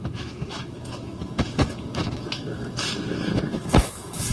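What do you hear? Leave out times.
Handling noise from a handheld phone camera: scattered light knocks and rustles.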